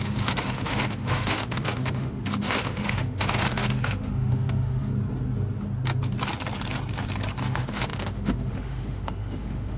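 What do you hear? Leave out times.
Repeated bursts of rustling and rattling handling noise over a steady low hum.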